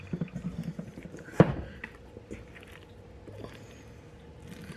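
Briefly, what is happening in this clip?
Hands working bread dough in a stainless steel mixing bowl: a string of sharp knocks and clinks as the metal bowl is turned and handled.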